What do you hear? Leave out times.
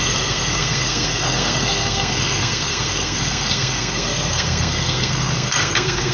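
Tomato-and-spice masala sizzling faintly and steadily under the lid of an aluminium pot on a low flame, over a low steady hum.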